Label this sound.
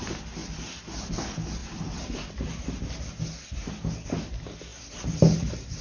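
chalkboard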